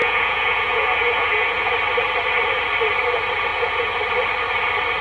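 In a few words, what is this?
CB radio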